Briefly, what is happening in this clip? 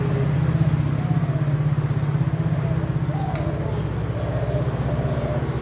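Insects, crickets or cicadas, keep up a steady high-pitched drone throughout.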